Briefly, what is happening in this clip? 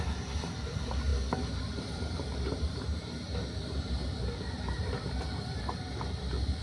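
Rice and millet fufu being stirred and worked in a pot: scattered knocks and scrapes of the stirrer against the pot over a steady hiss and low rumble.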